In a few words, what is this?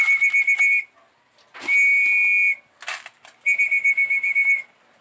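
whistle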